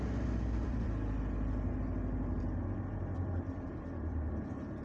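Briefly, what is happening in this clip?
Bus running under way, heard from inside the passenger saloon: a low rumble with a steady drone of several tones.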